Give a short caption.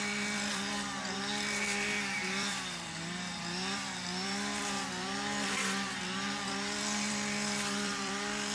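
Chainsaw running steadily at high speed, its pitch sagging briefly again and again as it takes load in the wood.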